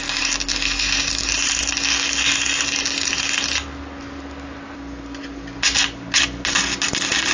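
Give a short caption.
Stick arc welding on a steel rail.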